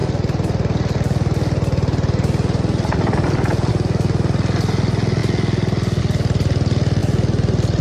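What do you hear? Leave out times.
Small engine of a 10¼-inch gauge miniature railway locomotive running steadily as it travels along the track.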